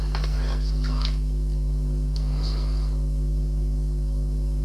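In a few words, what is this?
paper pages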